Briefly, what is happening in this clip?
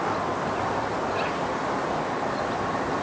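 Steady outdoor background noise with a few faint, short, high bird chirps scattered through it.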